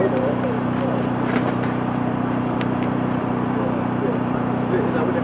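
A steady low hum made of several evenly spaced tones, under indistinct voices of people talking in the background.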